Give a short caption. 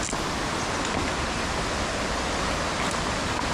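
Steady rushing of a river below, with scattered sharp clicks of trekking-pole tips and footsteps on loose rocks.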